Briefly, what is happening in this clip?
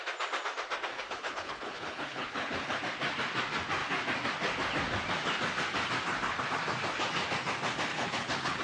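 Steam locomotive sound for an HO scale model steam engine.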